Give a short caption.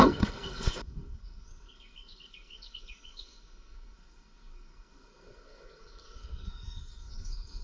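Splashing and scraping as a canoe is worked through shallow water.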